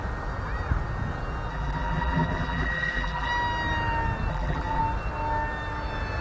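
HobbyKing PrimeJet Pro electric RC model jet flying fast on a 4S battery. Its motor gives a high-pitched scream with a row of overtones that drifts slowly up and down in pitch as the plane passes. Wind rumbles on the microphone underneath.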